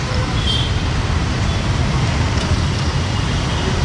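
Steady low rumble of road traffic on a busy city street.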